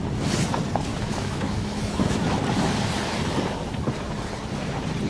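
Jib sailcloth rustling and crinkling close to the microphone as the sail is pulled down and gathered by hand, with many small crackles, over steady wind buffeting the microphone.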